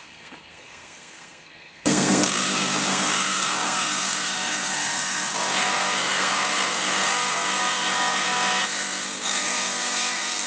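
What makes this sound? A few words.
bench grinder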